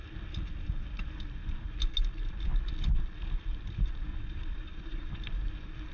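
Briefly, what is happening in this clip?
Bicycle rolling along a concrete sidewalk: a steady tyre rumble and hum mixed with wind noise on the microphone, with a few louder thumps from jolts over the slab joints.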